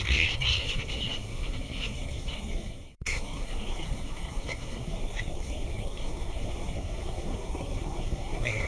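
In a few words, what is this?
bird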